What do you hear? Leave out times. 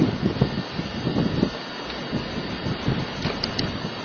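Wind buffeting the microphone.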